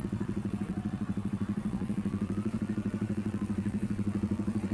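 Motorcycle engines idling in stalled traffic, one close by giving a steady, even low putter of about ten beats a second, with faint voices of the crowd behind.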